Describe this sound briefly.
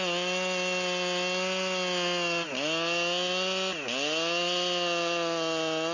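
Two-stroke chainsaw idling.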